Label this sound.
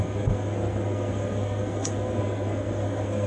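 fan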